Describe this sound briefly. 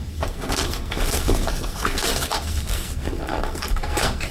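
Clear plastic shrink-wrap crinkling and tearing as it is pulled off a sealed trading-card box by hand, in many short, sharp crackles.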